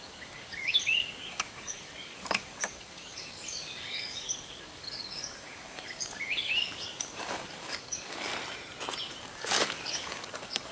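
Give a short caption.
Small wild birds chirping and calling in many short, high notes, with scattered sharp clicks and rustles among them.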